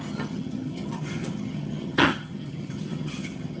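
A kitchen dishwasher being opened: a few light knocks and one sharp clunk about two seconds in, over a low steady hum.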